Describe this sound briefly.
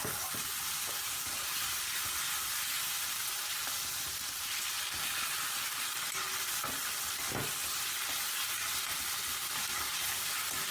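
Spiced tomato curry paste sizzling and frying in a karahi wok, stirred with a spoon that scrapes and knocks against the pan. A steady hiss runs throughout, with scattered sharp clicks from the spoon hitting the pan.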